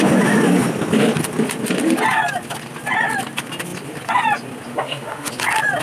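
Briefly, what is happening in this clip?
Chickens clucking.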